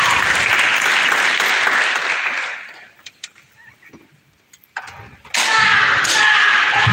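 Audience in a large hall cheering and shouting loudly. The noise drops out to near silence for about two seconds midway, with a few faint clicks, then comes back abruptly.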